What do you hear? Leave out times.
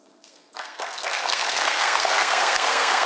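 Audience applause.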